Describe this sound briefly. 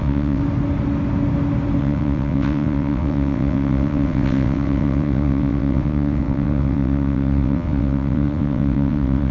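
MANN+HUMMEL ScandMist 200D oil mist separator running: a steady fan hum with a clear low tone and fainter higher tones.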